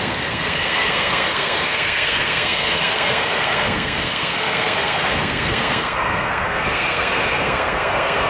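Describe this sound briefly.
Boeing 737-700's CFM56-7 turbofan engines running at taxi power.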